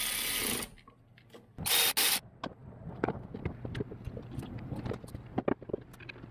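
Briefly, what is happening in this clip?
Cordless electric ratchet whirring in three bursts.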